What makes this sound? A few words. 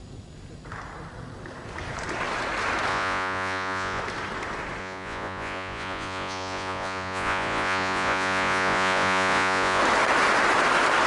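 applause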